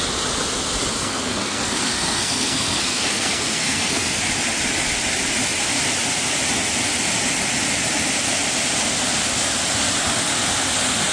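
Waterfall pouring over a rock face onto rocks and into a pool: a steady, loud rush of water that does not change.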